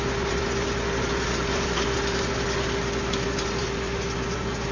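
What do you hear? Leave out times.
Tractor engine running steadily under load while driving a star-type in-row orchard hoe, with a steady whine over the engine note.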